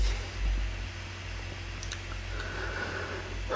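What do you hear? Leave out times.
A man breathing and sniffing unevenly as he breaks down in tears.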